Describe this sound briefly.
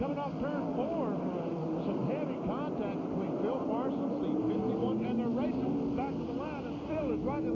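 NASCAR stock cars' V8 engines running at racing speed, under a big crowd cheering and yelling through a crash at the finish.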